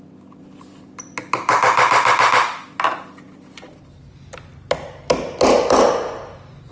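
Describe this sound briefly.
Small hammer tapping brass pins into holes through a brass plate on a walnut handle.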